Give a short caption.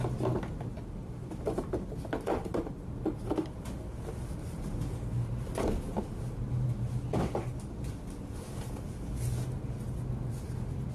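Scattered knocks and clatters of a cordless angle grinder and its parts being handled and set down on a workbench, over a steady low hum.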